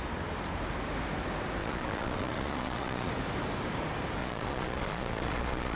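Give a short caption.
Road traffic at a city street junction.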